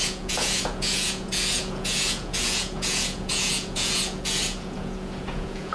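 Aerosol coconut-oil cooking spray hissing in a string of short bursts, about two a second, one quick spray into each muffin cup; the spraying stops about four and a half seconds in.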